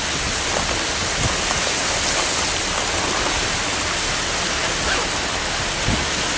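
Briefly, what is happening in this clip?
Steady rushing noise of wind and harbour water.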